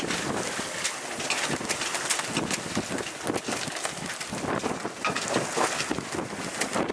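Wind buffeting the microphone in irregular gusts aboard a sailing yacht under way, over the rush and splash of choppy water along the hull.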